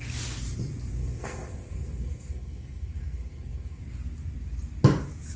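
Low steady background hum with a few soft handling rustles, and one short knock near the end as a small object is set down on the painting table.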